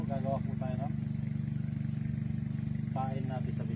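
A machine running steadily with a low, fast-pulsing hum, with short snatches of voices twice, near the start and about three seconds in.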